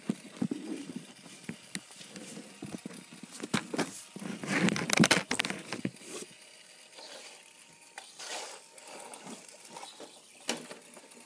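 Handling noise: irregular clicks, knocks and rustles from plastic toys and the phone being moved around a dollhouse. A denser, louder stretch of rustling and knocking comes about four to six seconds in.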